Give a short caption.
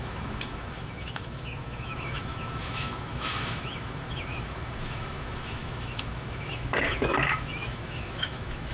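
Near-quiet room with faint bird chirps in the background.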